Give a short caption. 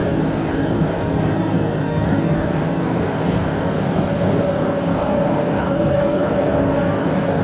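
Steady running noise heard from inside a moving vehicle.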